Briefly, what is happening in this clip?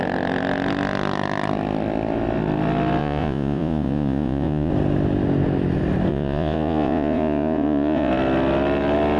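Honda Grom's small single-cylinder engine heard from on board at riding speed, revs repeatedly climbing and dropping back as the bike is ridden through corners and gears.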